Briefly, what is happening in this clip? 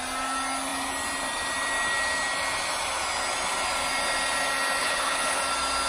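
Bosch hot air gun switched on.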